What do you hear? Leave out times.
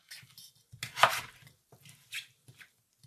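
Chef's knife cutting butternut squash on a wooden chopping board.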